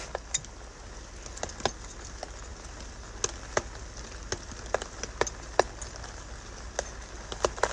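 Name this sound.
dripping water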